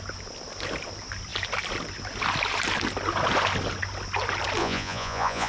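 Creek water splashing and sloshing irregularly, with scattered small knocks and splashes.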